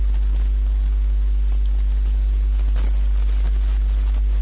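Steady low electrical mains hum in the recording, with a few faint clicks around the middle.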